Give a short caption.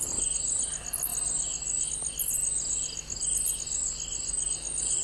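Crickets chirping steadily in a rapid, even rhythm.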